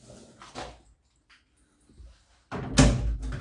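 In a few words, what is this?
box lid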